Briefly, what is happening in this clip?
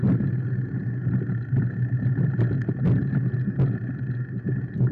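Fat bike rolling fast down a rough dirt trail: continuous tyre and frame rumble with wind, broken by frequent sharp knocks and rattles as the bike hits roots and bumps.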